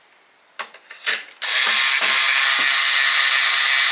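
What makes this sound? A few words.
vacuum cleaner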